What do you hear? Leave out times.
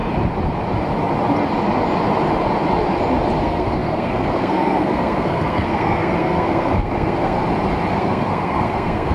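Jet airliner engines running: a loud, steady rush of noise with a faint high whine.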